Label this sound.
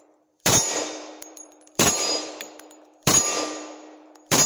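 pistol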